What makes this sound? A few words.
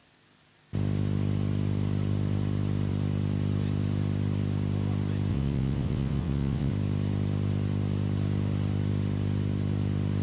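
electrical hum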